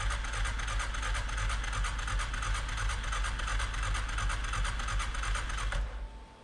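Arctic Cat 500 cc ATV engine being cranked over on its electric starter with a fast, even chugging for about six seconds without catching, then the starter is released and it stops. It does not fire because the freshly reinstalled carburetor has no fuel in it yet.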